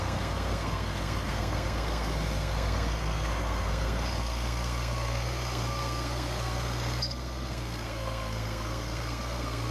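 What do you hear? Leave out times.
Diesel engine of a D21P bulldozer running steadily while it works, its note stepping up and down a few times as the throttle or load changes.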